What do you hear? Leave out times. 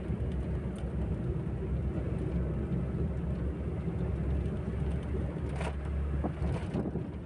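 Engine hum and road noise heard from inside a moving vehicle on a highway.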